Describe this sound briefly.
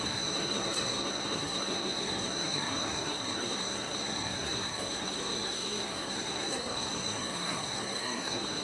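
FTPEG 1000 compound bubble film machine running.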